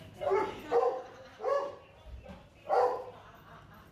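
Dogs barking: four short barks spread over the first three seconds.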